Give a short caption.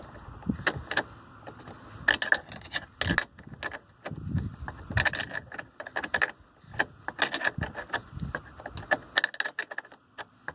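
A 9/16 open-end wrench clinking on a 3/8 brass barbed fitting in short strokes as the fitting is screwed into a tapped hole in a plastic radiator tank: irregular metallic clicks and scrapes.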